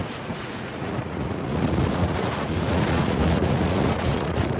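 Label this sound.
wind noise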